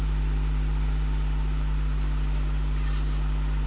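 A steady, low machine hum that does not change.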